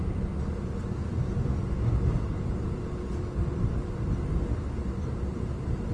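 Korail Line 3 electric subway train running, heard from inside the passenger car: a steady low rumble of wheels on rail and running gear, with a couple of faint ticks.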